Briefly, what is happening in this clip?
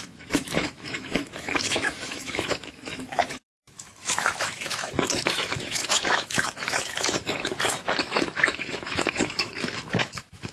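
Close-miked biting and chewing of a smoked sausage: a dense, continuous run of wet crackles and crunches from the mouth.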